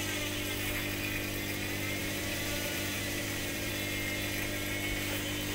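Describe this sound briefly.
Bruhm front-loading washing machine's drum motor whining over a steady low hum.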